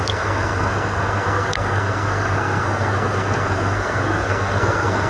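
Low, steady hum of an idling vehicle engine under a constant rush of wind and rain noise, with sharp ticks just after the start and about one and a half seconds in.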